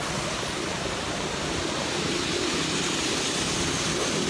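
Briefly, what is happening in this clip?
Road traffic heard from a moving bicycle.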